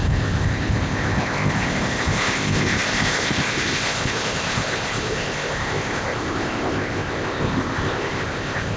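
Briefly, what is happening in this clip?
Wind and open-sea water noise.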